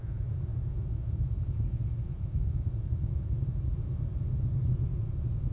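Steady low rumble of outdoor ambience picked up by a live webcam's microphone, with no distinct events.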